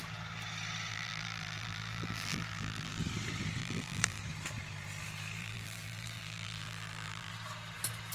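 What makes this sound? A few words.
engine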